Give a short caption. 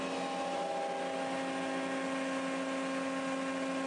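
ŻEFAM DSZA 40 jointer switched on: its electric motor and cutterhead spin up.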